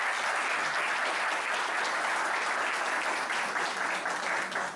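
Audience applauding, a dense steady clapping that thins to a few separate claps at the end.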